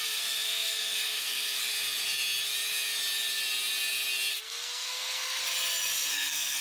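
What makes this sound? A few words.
angle grinder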